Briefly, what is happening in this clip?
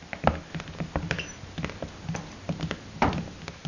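Footsteps tapping on a hard hallway floor.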